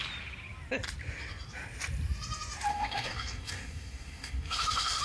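Goats bleating: a couple of short bleats, then a longer, louder bleat near the end. A single sharp knock sounds about a second in.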